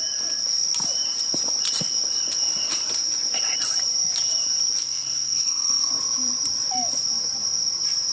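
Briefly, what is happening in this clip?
Outdoor insect chorus: one insect's steady high-pitched buzz running without a break.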